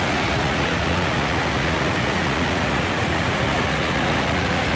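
Flooded river waterfall: a great volume of muddy water pouring over a rock ledge, making a steady, loud rush.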